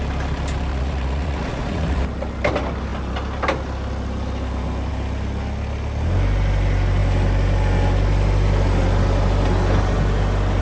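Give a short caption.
Kubota compact tractor's diesel engine running steadily, with a few sharp metallic clanks.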